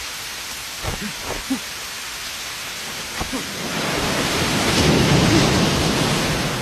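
Heavy monsoon rain pouring, with a few short thumps early on. About three and a half seconds in, a loud low rumble swells up and slowly eases away.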